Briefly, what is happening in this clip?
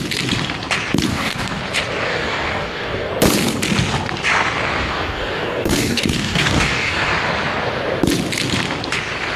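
Live rifle rounds fired one at a time.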